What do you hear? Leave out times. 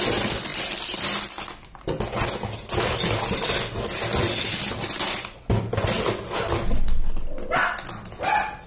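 Clear plastic bags of LEGO bricks being handled and crinkled, the loose bricks inside rattling, in irregular bursts.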